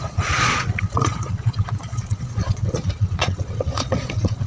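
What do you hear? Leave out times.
Water splashing as a diesel pump set is primed by pouring from a plastic jerrycan, with a few sharp knocks and rustles as the lay-flat delivery hose is handled, over a steady low drone.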